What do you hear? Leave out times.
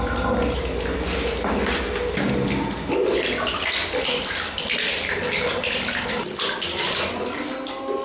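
Water running from a tap into a sink.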